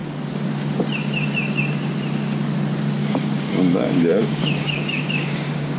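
Birds calling in the background: two runs of four quick chirps, with thinner high notes scattered throughout, over a steady low hum and a few faint clicks.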